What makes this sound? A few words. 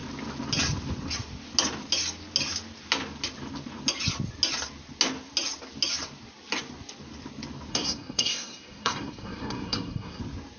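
spatula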